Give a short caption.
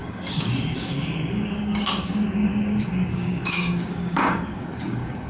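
Stainless steel utensils clinking: a spoon and a steel tumbler tapping against steel bowls and a plate in scattered light clinks.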